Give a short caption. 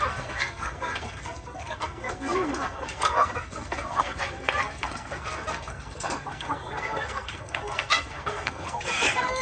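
A flock of domestic chickens clucking, with short calls scattered throughout.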